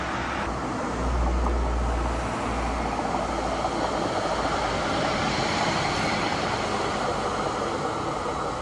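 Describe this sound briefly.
Trams running along a ballasted track, with steady wind noise and rumble on the microphone.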